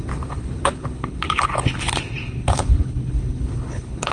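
Metal hub dust cap being pressed by hand into a BMW E30 front wheel hub: scattered clicks and gritty scrapes, with a sharper click about halfway through and another near the end.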